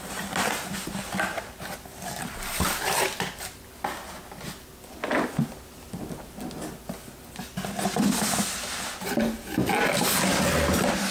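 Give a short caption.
A cardboard shipping box being opened by hand: a utility knife slitting the packing tape, cardboard flaps folded back and a boxed jigsaw puzzle slid out, with many short knocks, taps and scrapes of cardboard.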